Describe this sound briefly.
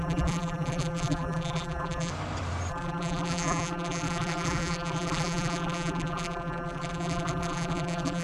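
Caterpillar D7G crawler dozer's six-cylinder diesel engine running hard under load as the blade pushes rock and dirt. The engine note sags and recovers several times, with scattered clatter of rock and steel tracks.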